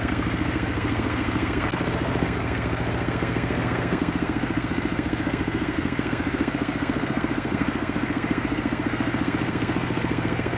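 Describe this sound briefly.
The tractor engine that powers a hydraulic water-well drilling rig, running steadily.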